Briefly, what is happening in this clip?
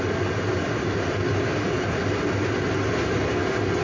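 Water boiling and sizzling under the glass lid of a covered stainless-steel wok as shiitake mushrooms steam in a little added water: a loud, steady rushing hiss.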